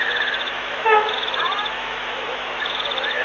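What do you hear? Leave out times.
Night-time wild animal calls.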